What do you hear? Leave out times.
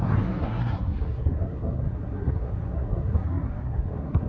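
Wind buffeting the microphone of a pole-mounted camera on a flying tandem paraglider: a steady, loud low rumble with a few stronger gusts.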